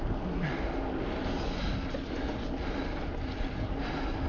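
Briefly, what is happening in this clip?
Mountain bike being ridden fast over a dirt trail.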